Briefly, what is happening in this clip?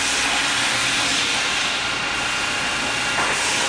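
Hydraulic clicker press running with a steady hiss while leather is die-cut.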